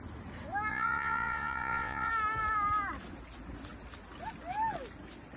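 High-pitched, voice-like calls: a short falling call at the start, a long held note of about two seconds that drops away at the end, and a short rising-and-falling call near the end.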